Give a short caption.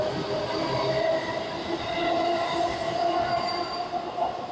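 A JR East E233-1000 series electric train pulling out and gathering speed. Its running noise carries a whine that climbs slightly in pitch, and the whole sound fades as the last car passes and the train moves away.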